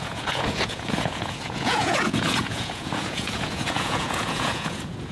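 Rustling and scratchy handling noises with a few clicks, loudest in a run of rasps about one and a half to two and a half seconds in.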